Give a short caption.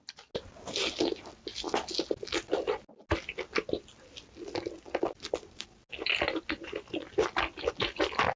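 Close-miked eating of grilled lamb: biting and chewing the meat, wet, crunchy mouth sounds coming in irregular bursts with short pauses.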